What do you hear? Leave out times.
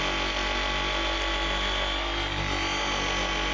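Handheld electric polisher running steadily with a blue foam cutting pad on car paint, in the cutting step of buffing out sanding and wash scratches with polish.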